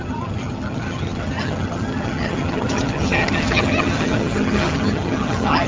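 A farm machine's engine running steadily and growing louder, with people's voices and short chirps over it.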